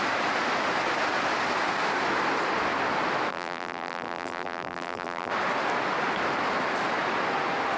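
Steady rushing noise of strong wind through pine trees and undergrowth.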